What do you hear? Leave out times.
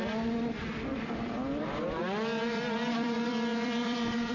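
Small 49cc two-stroke dirt bike engines running at high revs, recorded onboard a bike. One engine holds a steady high-pitched note while the pitch repeatedly climbs as the bikes accelerate out of turns.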